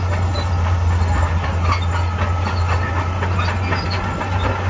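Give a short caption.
Heavy diesel earthmoving machinery running steadily, with a low engine hum and metallic clatter.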